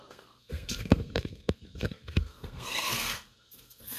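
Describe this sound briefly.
Handling noise from a helmet and camera being moved about on a wooden desk: a string of light knocks and clicks.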